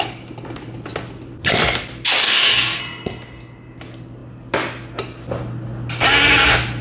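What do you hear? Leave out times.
Small electric gear motors of a scale-model tank whining as they drive the turret and gun.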